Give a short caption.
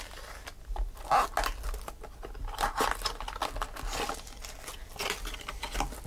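Clear plastic wrapping on a 2016 Topps Triple Threads baseball card pack crinkling and tearing as it is peeled off by hand, in irregular bursts of rustling.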